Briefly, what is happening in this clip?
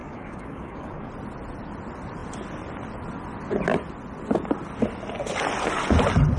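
Steady low outdoor background noise.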